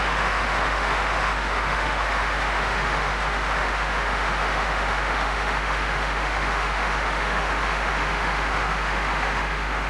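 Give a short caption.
Large concert audience applauding, a dense and even clapping that holds steady throughout.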